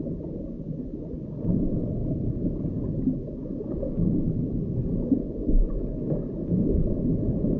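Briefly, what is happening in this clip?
Muffled low rumble of water picked up by an underwater camera's microphone beneath lake ice, with a few louder swells.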